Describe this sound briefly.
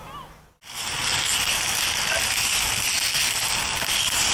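Bacon rashers sizzling in a hot double-sided grill pan, a steady loud hiss dotted with crackles and one sharp spit.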